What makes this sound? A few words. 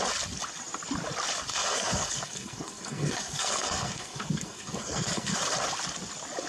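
water splashing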